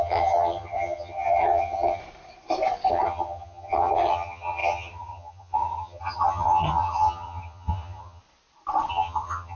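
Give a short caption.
Ninja Thirsti drink system dispensing sparkling water into a glass.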